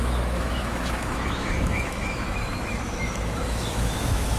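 Outdoor street ambience: steady traffic noise with a low rumble, and a few short high chirps near the middle.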